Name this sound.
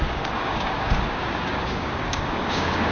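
car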